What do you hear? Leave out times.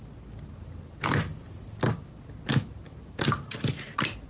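Soft pink slime being pressed and folded by fingers, making sharp clicking pops.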